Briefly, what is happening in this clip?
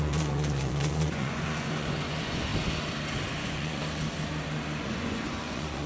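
Riding lawn mower engine running steadily as a constant low hum.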